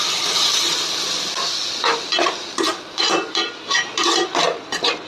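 Ground coconut paste going into hot oiled onion-tomato masala in an aluminium pot, with a sizzle that slowly fades. Then, about one and a half seconds in, a metal spoon starts stirring and scraping the pot in quick strokes, about three a second.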